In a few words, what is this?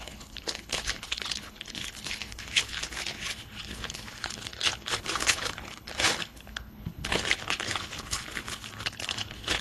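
plastic wrapper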